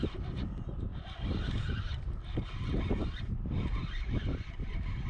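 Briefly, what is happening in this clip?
Steady wind rumble on the microphone, with a baitcasting reel being cranked to bring in a hooked fish.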